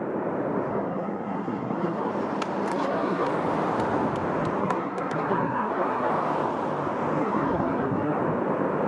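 The Antonov An-22's four turboprop engines, each with contra-rotating propellers, running as the aircraft taxis, heard from a distance as a steady broad drone that swells slightly partway through. A few faint sharp ticks come in the middle.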